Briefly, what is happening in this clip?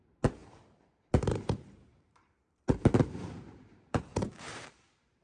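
Consumer aerial fireworks bursting overhead: an irregular run of sharp bangs, some in quick clusters, each trailing off.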